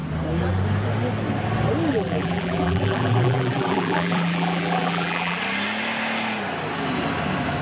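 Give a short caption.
Lifted off-road 4x4's engine revving under load as it claws up a steep muddy bank on mud tyres.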